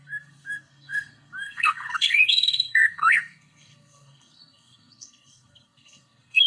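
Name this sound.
songbird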